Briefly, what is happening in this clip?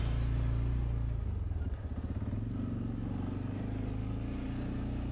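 CFMOTO CForce 520L ATV's single-cylinder engine running under way, dropping to a pulsing idle and picking up again several times.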